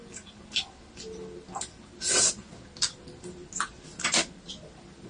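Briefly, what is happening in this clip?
Close-up eating sounds of a person eating ripe mango by hand: scattered short wet mouth clicks and smacks.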